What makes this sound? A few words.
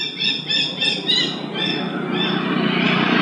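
bird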